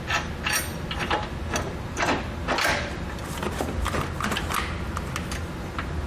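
Hex nut being spun on by hand against a split lock washer and flat washer on a steel bolt: irregular small metallic clicks and ticks, with one louder click about two and a half seconds in.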